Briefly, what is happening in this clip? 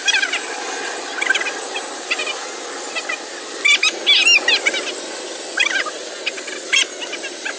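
Small toy quadcopter's propellers buzzing steadily as it hovers, under repeated short, high-pitched chirping calls that come in irregular bursts.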